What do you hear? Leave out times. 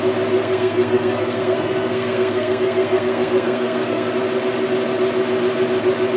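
Precision Matthews metal lathe running steadily with its three-jaw chuck spinning, a constant multi-tone motor and gear hum, while a small carbide boring bar bores out the hole of a steel washer.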